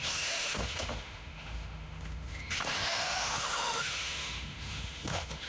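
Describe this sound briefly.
Arrma Granite 4x4 brushless RC monster truck driving hard: its electric motor whines up and down in pitch as it speeds up and slows, with several sharp knocks as it lands jumps on the concrete.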